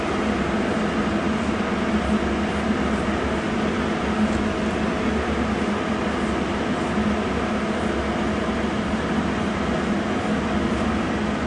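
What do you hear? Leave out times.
Steady drone of a running machine with a low hum, at an even level, with faint scattered ticks over it.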